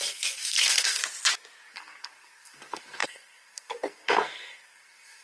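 Paper card and cardboard perfume packaging rustling as it is unpacked by hand, then a few sharp knocks and a short scrape as the box and glass bottle are lifted and set down.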